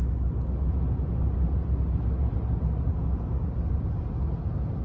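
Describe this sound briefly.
Steady low rumble of a vehicle driving along an interstate highway: engine and road noise.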